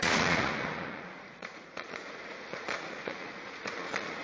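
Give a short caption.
Fireworks and firecrackers going off nonstop: a constant crackle of many small bangs.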